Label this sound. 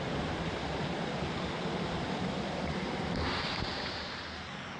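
waterfall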